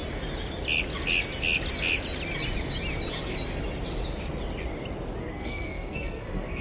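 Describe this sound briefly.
Natural ambience of many birds chirping and calling over a steady background hiss.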